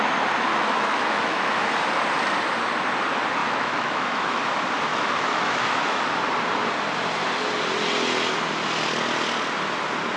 Shaftesbury Square, Belfast, UK - Shaftesbury Square-Exit Strategies Summer 2021
Recording of a major vehicle junction, traffic has significantly increased now that many establishments have reopened. Meaning, that there are many more vehicles back on the road. There are instances where you hear slight chatter from passing pedestrians.